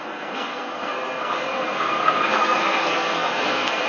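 Street traffic: a motor vehicle engine running close by on a busy city street, with a steady hum that grows slightly louder through the middle.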